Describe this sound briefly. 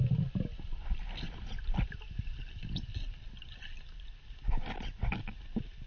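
Choppy seawater splashing and sloshing at the surface as a freediver ducks under.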